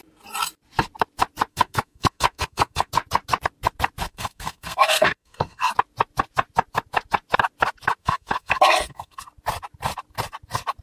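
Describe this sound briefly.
Kitchen knife chopping ginger on a wooden cutting board.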